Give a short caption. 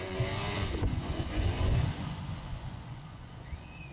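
Racing snowmobile engine revving hard with its pitch rising and falling.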